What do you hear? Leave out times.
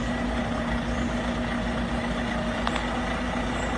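A diesel semi-truck's engine idles steadily.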